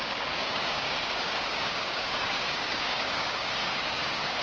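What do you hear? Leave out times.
Steady rush of white water as a creek pours over a waterfall and down rocky cascades, an even hiss.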